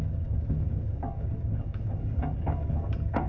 Upper Bay - The Inner Ferry
Contact mic recording (Cortado MkII ).
Sounds of Staten Island Ferry's engine, some wind and metal sounds.